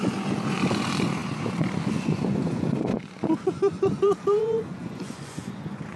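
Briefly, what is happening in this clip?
Off-road buggy's engine running loud as it pulls away, its steady hum fading as it drives off into the distance.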